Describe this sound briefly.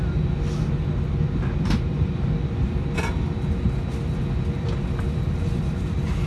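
Steady hum inside the cabin of an Airbus A320 standing at the gate.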